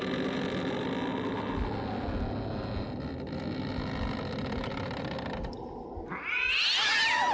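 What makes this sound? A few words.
soundtrack music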